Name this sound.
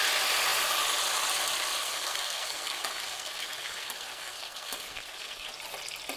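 frying vegetables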